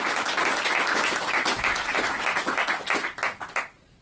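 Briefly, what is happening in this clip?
An audience applauding.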